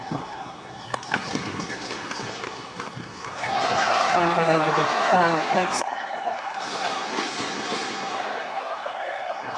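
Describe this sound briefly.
Indoor badminton doubles rally: crowd cheering and shouting that swells and falls between points.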